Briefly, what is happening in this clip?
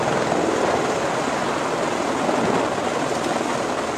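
MV-22 Osprey tiltrotor's turboshaft engines and proprotors running, a steady loud rotor noise with a faint high whine, as the aircraft spools on deck and lifts off into a hover.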